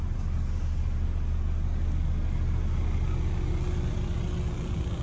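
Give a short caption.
Coach bus's diesel engine running at a steady idle, a low even hum heard inside the passenger cabin.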